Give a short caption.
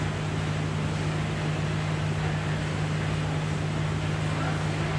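Steady low machine hum of commercial kitchen equipment.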